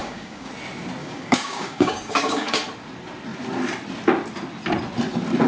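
Plastic toy building blocks clicking and clattering as they are handled and pushed together, a string of irregular sharp clicks about every half second to second.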